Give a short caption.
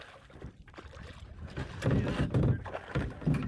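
Water sloshing and splashing around a kayak.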